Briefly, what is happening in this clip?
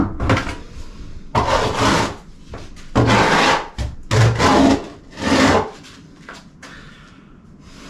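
Sponge float rubbing over freshly applied cement render to fine down the surface.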